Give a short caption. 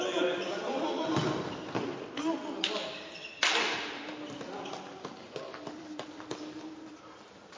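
Futsal being played in an indoor sports hall: repeated sharp strikes of the ball being kicked and bouncing on the court, with players calling and shouting to each other.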